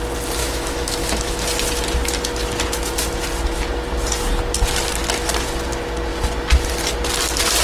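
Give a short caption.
Clear plastic sleeve crinkling as it is handled, with a few light knocks.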